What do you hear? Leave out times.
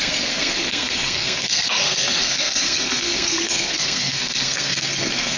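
Hot oil sizzling steadily as chicken-potato cutlets shallow-fry in a pan.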